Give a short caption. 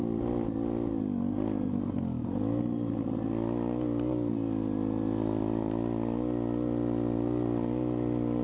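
Single-cylinder four-stroke pit bike engine running under way, heard close up from the bike being ridden.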